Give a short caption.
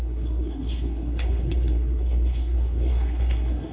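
Kitten crunching dry kibble: quick, irregular small clicks over a steady low rumble, with a few short, high chirps scattered through.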